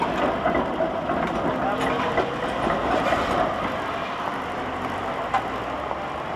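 PCC tram passing close by on street track, a steady rumble of wheels on rail and running gear that eases slightly toward the end.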